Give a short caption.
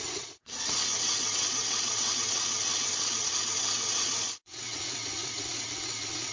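A Lego Power Functions motor drives a homemade Lego piston pump with a steady mechanical whirring clatter of plastic gears and pump.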